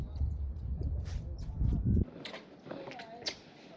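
Wind buffeting the microphone, a loud low rumble that cuts off abruptly a little past halfway. After it comes quieter outdoor sound with faint voices and a few light clicks.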